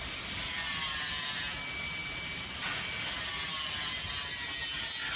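TDPM 3000 mixer running, its paddles turning through the product in the tub. It makes a steady scraping, rasping machine noise with faint whines that slide down in pitch.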